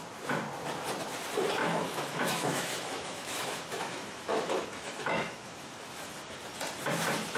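Handling noise from a soft insulated cooler bag being shifted about on a pink foam insulation board: irregular rustles, scrapes and soft knocks.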